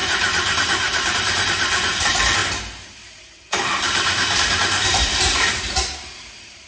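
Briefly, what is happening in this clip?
An old truck's engine being started in three tries.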